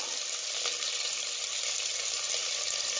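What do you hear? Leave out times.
Freshly added chopped onions sizzling in very hot mustard oil in a pressure cooker, a steady hiss with a scatter of small crackles.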